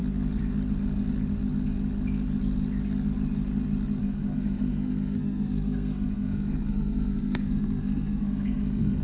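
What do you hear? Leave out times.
Aquarium filter pump humming steadily, with a faint trickle of moving water and a few faint clicks.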